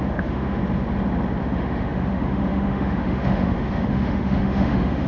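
A sailing yacht's inboard engine running steadily as the boat motors along, a low even drone with a faint hiss over it.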